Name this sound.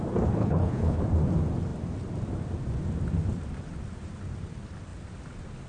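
thunderstorm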